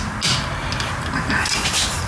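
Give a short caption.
Torque wrench ratcheting and clicking as the clutch bolts are tightened to 11.2 Nm, the wrench clicking when a bolt reaches torque. Sharp clicks, singly and in quick pairs, at irregular spacing.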